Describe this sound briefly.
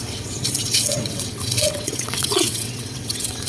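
Small dogs and baby macaques crunching and chewing crumbs off a concrete floor: a run of short sharp clicks and crunches.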